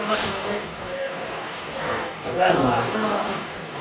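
A steady high-pitched hiss, with faint voices talking in the background.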